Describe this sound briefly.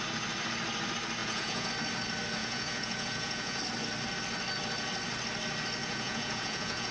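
Metal lathe: a few clicks.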